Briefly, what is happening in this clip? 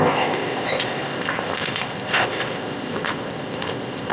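Irregular small clicks and taps of multimeter test probes being placed on a circuit board as it is handled.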